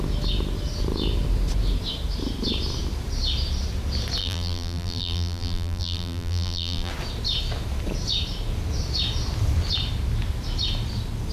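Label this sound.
bird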